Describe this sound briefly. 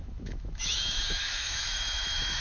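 A few knocks and clatter of steel being handled.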